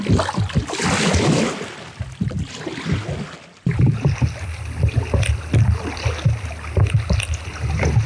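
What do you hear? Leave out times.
Double-bladed kayak paddle dipping and splashing in the water with each stroke, with water swishing along the kayak's hull, over a steady low rumble.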